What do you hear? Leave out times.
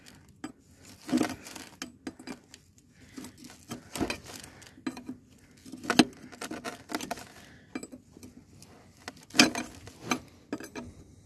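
Metal hand tools and loose steel parts clinking and knocking irregularly, during work on a trailer axle's brake chamber.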